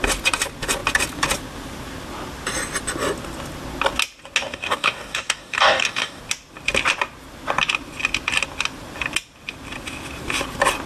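Light metallic clicks and taps from 10 mm bolts being threaded by hand through a metal license plate bracket into a motorcycle's metal rear fender, coming in scattered clusters with short pauses between.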